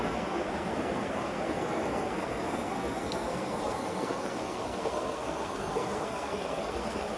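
Shallow, clear mountain stream running over rocks: a steady rush and gurgle of water that holds even throughout and cuts off suddenly near the end.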